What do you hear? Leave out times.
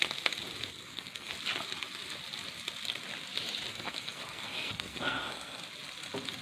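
Pork sizzling in a wire grill basket over a crackling wood fire.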